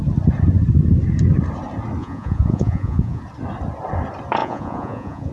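Uneven low rumble of wind on the microphone, with light rustling and small clicks from food and a plastic roasting bag being handled; one louder rustle about four seconds in.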